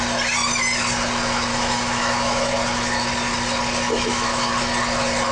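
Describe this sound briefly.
Mini bench lathe's small electric motor running with a steady hum.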